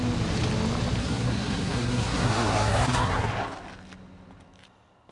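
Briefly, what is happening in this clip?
Car engine revving hard as the car pulls away with its wheels spinning on dirt.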